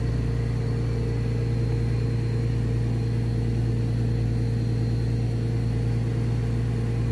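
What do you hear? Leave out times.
A boat's engine running steadily under way, a low, even drone that holds the same pitch throughout, heard from on board.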